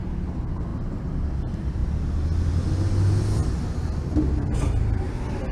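City bus passing close by on a wet street, its engine rumble building to a peak and easing off, with a sharp click about four seconds in and a couple of short hisses after it. The sound cuts out briefly near the end.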